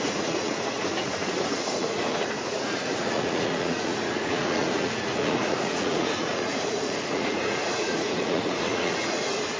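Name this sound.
freight train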